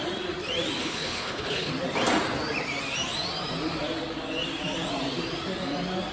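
Electric motors and gears of Tamiya RC racing trucks whining, rising and falling in pitch as the trucks speed up and slow round the track. A sharp knock about two seconds in.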